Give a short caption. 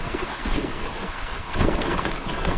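Footsteps crunching irregularly on a loose stony dirt trail, over the steady trickle of a shallow stream running across and beside the path.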